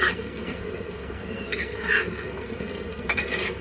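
Chicken kebab patties frying in shallow oil on an iron tawa, with a steady low sizzle, and a metal spatula scraping across the pan three times as the patties are turned.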